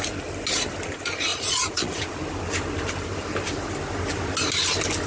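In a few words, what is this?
spatula in wok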